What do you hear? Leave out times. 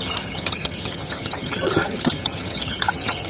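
Live fish flapping and slapping against wet mud inside a cast net, with the nylon mesh rustling as it is handled: irregular wet slaps and crackles throughout.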